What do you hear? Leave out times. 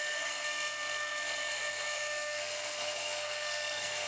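CNC router spindle with its bit cutting grooves into a solid wood door panel: a steady whine over the noise of the wood being cut.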